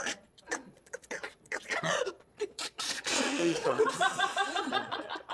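Nervous human laughter: short breathy bursts at first, then about three seconds in a long run of rapid laughing that lasts about two seconds.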